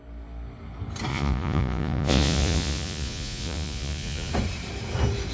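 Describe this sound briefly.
Class 52 two-cylinder steam locomotive starting away.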